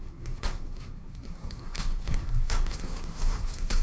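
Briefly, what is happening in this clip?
Plastic shrink wrap being torn and peeled off a sealed cardboard box of hockey cards: irregular crinkling and ripping.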